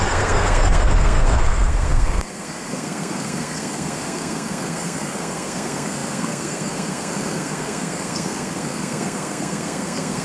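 Loud low rumbling noise on the microphone that cuts off abruptly about two and a half seconds in, leaving a faint steady outdoor hiss with a few faint high ticks.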